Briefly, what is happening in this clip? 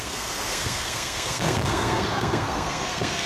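Aerial fireworks shells going off, with a continuous rumble of booms.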